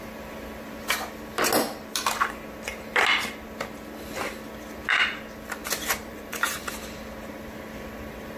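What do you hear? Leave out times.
A metal Zippo butane torch insert and its small boxes handled on a table.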